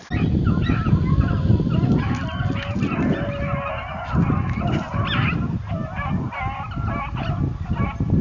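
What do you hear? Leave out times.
A pack of beagles baying and bawling on a rabbit's track, many overlapping voices, over a low rumble.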